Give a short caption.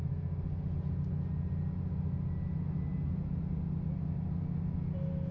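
Diesel railcar engine running, heard from inside the passenger car.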